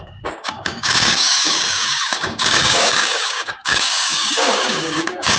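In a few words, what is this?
power tool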